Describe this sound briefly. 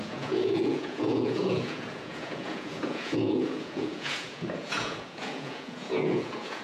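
Weaned piglets grunting in many short, broken calls as they are carried into a pen and let loose on a slatted floor, with a few sharp knocks.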